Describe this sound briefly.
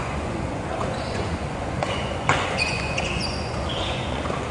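Badminton rally.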